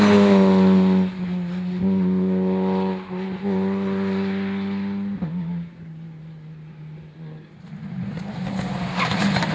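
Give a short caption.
Opel Adam rally car's engine revving hard under full acceleration, its pitch climbing in each gear and dropping at each upshift, over several stretches as the car drives past.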